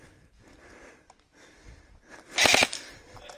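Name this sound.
breathing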